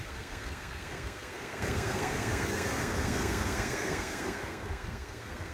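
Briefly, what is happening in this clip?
Swollen, muddy Swat River in flood, a steady rush of fast water with wind buffeting the microphone.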